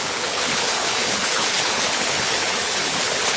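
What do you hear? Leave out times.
Fast-flowing stream rushing through a narrow earthen channel over stones, a steady, even rush of water.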